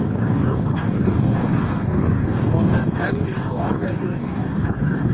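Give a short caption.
A motorcycle running while being ridden, a loud steady low rumble with wind buffeting the microphone.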